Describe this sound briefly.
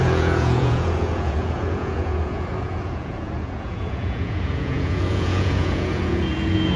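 Steady road traffic.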